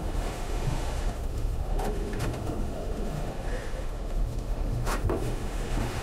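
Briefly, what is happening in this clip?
A spoon scooping and scraping through the mackerel masala in an earthenware pot, with several light knocks of the spoon against the clay, over a faint sizzle from the hot gravy.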